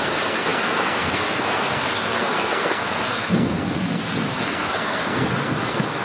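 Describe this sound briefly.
Heavy rain mixed with hail pelting the ground and surfaces in a steady dense hiss.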